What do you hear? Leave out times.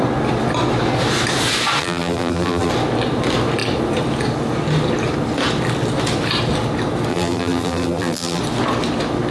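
Close-miked chewing of crispy deep-fried pork leg (crispy pata).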